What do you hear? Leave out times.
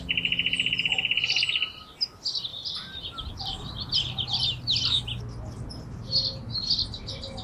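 Small birds chirping and twittering over and over.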